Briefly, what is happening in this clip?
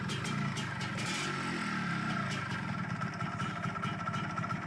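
Yamaha RXZ 135 single-cylinder two-stroke engine running.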